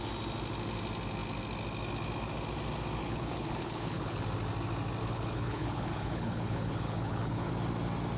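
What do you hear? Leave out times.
Belarus tractor's diesel engine running steadily under load, belt-driving a grain thresher whose drum whirs along with it.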